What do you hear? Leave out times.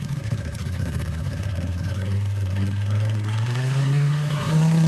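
Polaris RZR Turbo S's turbocharged twin-cylinder engine heard at a tailpipe fitted with an exhaust cutout.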